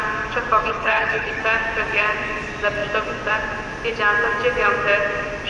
Recording from a train platform no. 4, close to the announcements speaker.
Recorded with DPA 4560 on Tascam DR-100 mk3.
województwo śląskie, Polska, 18 December